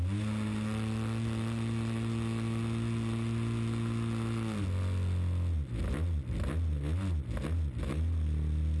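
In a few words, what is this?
model plane engine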